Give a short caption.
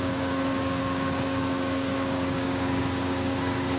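Motorboat engine running at a steady pitch, a constant hum over a rushing noise.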